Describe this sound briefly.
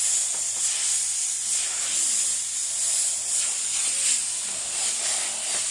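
Airbrush spraying paint: a steady, high hiss of air that swells and dips slightly.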